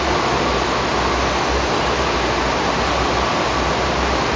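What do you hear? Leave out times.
Montreal Metro rubber-tyred train in the station: a loud, even rushing noise over a low rumble, with a faint steady hum.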